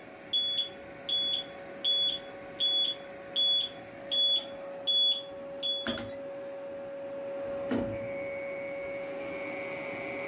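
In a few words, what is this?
alarm buzzer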